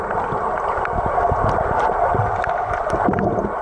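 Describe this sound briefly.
Underwater ambience picked up by a submerged camera: a steady muffled rush of water with many scattered sharp clicks.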